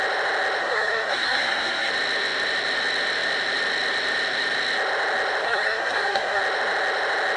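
Metal Taigen Tiger 1 RC tank's motors and gearing, heard close up: a steady mechanical whir with a thin high whine. Its tone shifts from about one to five seconds in.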